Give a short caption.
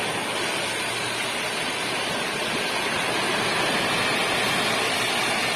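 Sea waves breaking offshore and washing up over a sand-and-pebble beach.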